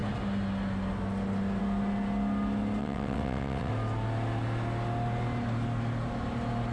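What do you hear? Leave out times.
BMW E46 330's straight-six engine heard from inside the cabin while lapping a race track, its note climbing and falling over and over with the throttle and gear changes, under a steady rush of road and tyre noise.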